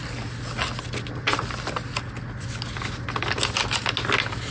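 Paper pages of a handmade junk journal being turned and handled: soft rustles and light taps of paper and card, a few spaced out at first, then a quick cluster about three and a half seconds in.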